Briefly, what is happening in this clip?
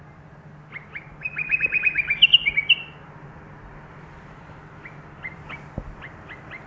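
Caged songbird calling.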